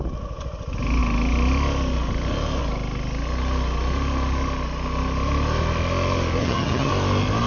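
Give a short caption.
Motorcycle engines on a dirt off-road track, revving up and down in repeated surges.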